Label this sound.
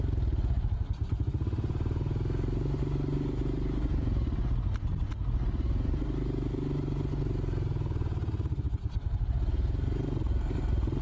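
motorcycle engine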